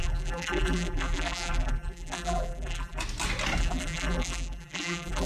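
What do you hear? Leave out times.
Dogs crowding at a window to be fed: a busy run of short scratching, tapping and clattering noises from paws on the glass and frame, with snuffling.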